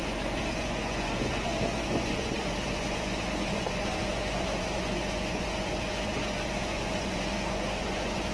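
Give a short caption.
A river car ferry's engine running steadily as the ferry moves along, a constant even hum with no change in speed.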